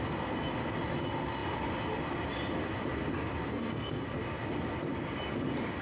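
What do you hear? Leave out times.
Electric local train running at speed, heard from inside the car just behind the driver's cab: a steady rumble of steel wheels on the rails, with a few faint clicks from the track.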